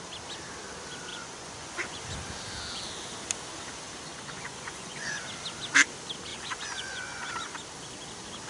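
A duckling peeping over and over: many short high cheeps and a few drawn-out falling calls. Several sharp clicks cut in, the loudest about five and a half seconds in.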